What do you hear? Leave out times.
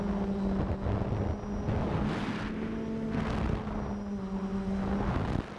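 Drone's electric motors and propellers humming, recorded from its onboard camera.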